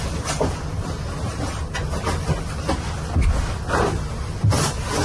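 Bed linen rustling as a bed is made, with three louder soft thumps in the second half as a sheet is flung out and flaps down over the mattress.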